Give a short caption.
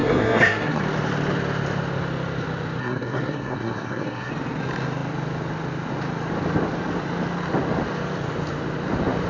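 Suzuki Smash 115 motorcycle's single-cylinder four-stroke engine running under way, its pitch stepping up and down with throttle and gear changes, over wind and road noise.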